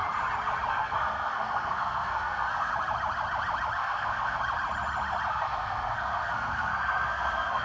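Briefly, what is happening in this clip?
Several police sirens sounding together, their fast yelping warbles overlapping.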